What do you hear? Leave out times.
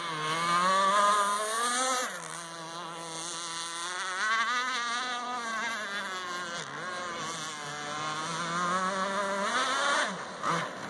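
Radio-controlled catamaran's motor running at speed, its pitch rising and falling again and again as the throttle is worked through turns.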